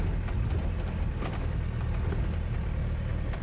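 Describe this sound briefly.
Truck engine running steadily while driving, heard from the cab.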